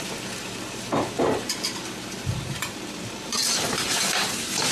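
Stir-frying in a wok: a spatula scrapes and tosses beef and vegetables over a steady low sizzle, just after a cornstarch slurry has gone in to thicken the sauce. The scraping comes in short bursts about a second in and again through the second half.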